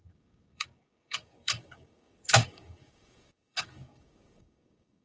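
About six sharp, irregularly spaced clicks over four seconds, the loudest about two seconds in.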